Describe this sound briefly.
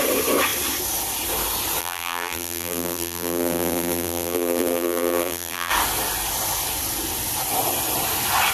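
Fine jet of water from a spray nozzle hissing steadily and splashing as it hits muddy plastic toy vehicles, the splashing rising and falling as the jet moves from toy to toy.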